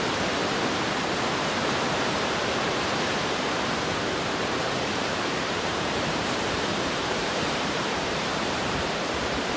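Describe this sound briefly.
Steady, even rushing hiss with no rise and fall and no distinct events.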